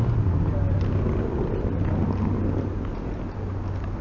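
Street traffic: a passing vehicle's low engine hum fades away in the first second, leaving steady road noise with indistinct voices of passers-by.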